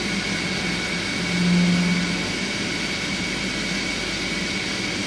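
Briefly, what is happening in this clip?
SOWIN SZ-125E2 Swiss-type CNC lathe running a machining cycle: a steady high spindle whine over the hiss of cutting oil spraying onto the work.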